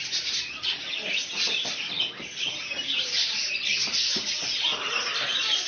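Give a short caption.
Budgerigars chattering continuously, a dense stream of high chirps and warbles.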